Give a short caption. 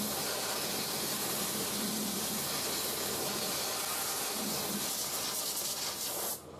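Compressed-air blow gun hissing steadily, its nozzle pushed into a rust hole to blow dust and debris out from behind the fender's outer skin.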